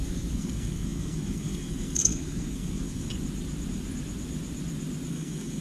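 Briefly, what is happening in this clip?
A steady low rumble with a thin, steady high whine over it, and a few faint light clicks.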